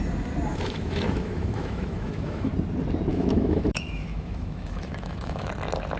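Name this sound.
strainer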